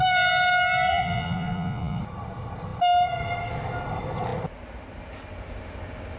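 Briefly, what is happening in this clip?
Italian passenger trains sounding their horns: about six short single-tone blasts from different trains, one after another, over the low rumble of passing rail cars.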